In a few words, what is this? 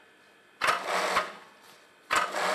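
sewing machine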